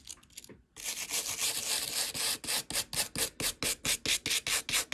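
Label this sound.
brush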